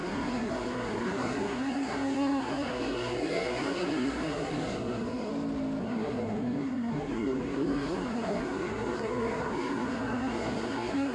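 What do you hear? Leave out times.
A Sportsman late model's V8 race engine, heard from inside the car at racing speed.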